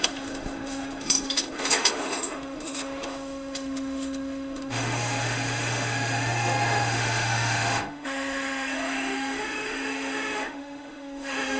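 A winch motor is running under load, pulling on a large rock. Its whine rises in pitch and then holds, cuts out briefly near the end, and starts again. A steady low hum runs underneath, with a few clicks in the first seconds.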